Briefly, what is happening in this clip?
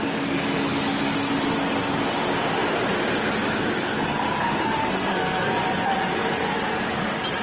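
Steady noise of street traffic, with the engines of passing vehicles and tyres on the road.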